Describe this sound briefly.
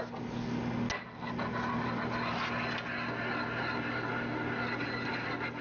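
Glass pestle grinding and scraping powder in a glass mortar, with scattered light clinks of glass on glass, over a steady low hum.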